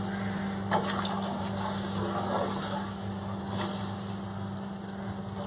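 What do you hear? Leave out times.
A spatula stirring a thin, freshly watered curry in a nonstick pan.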